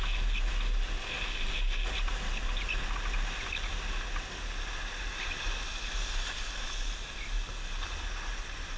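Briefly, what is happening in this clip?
Skis hissing and scraping over packed snow during a downhill run, with wind rumbling on the camera microphone.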